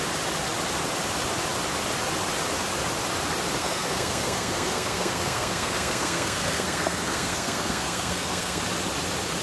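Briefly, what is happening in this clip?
Waterfall and the rocky cascade below it: a steady rush of falling water. Its level changes suddenly a few times.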